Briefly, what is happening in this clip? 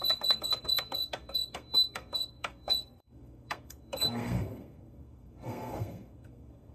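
Cuckoo bread maker's control panel beeping with each button press.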